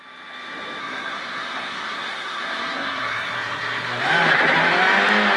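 Renault Clio R3 rally car's 2.0-litre four-cylinder engine heard from inside the cockpit, fading in and running at steady revs, then revving higher and getting louder about three and a half seconds in.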